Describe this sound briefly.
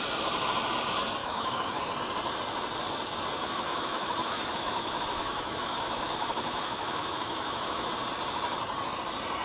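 Hand-held BernzOmatic TS4000 torch flame burning with a steady hiss as it heats a seized nut on a cast-iron lathe change gear.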